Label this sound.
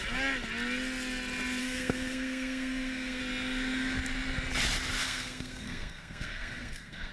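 snowmobile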